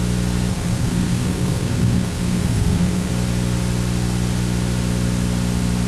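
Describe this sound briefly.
Steady hiss and electrical mains hum.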